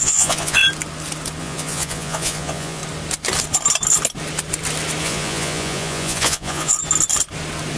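Steel brackets and bolts of a tractor 3-point quick hitch clinking and knocking in irregular bunches as they are handled and repositioned to set the hook height. A faint steady low hum runs underneath.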